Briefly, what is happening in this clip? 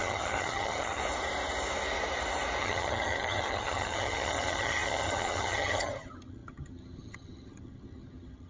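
Hand-held hot-air heat gun blowing steadily, warming the adhesive under a phone's back glass.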